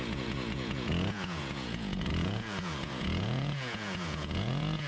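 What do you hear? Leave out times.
Stihl MS 661 two-stroke chainsaw on a 36-inch Alaskan chainsaw mill.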